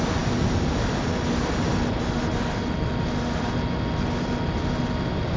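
Electric motor and pusher propeller of a Bixler 2 foam RC plane in flight, heard from its onboard camera: a steady drone with several whining tones over heavy wind rush.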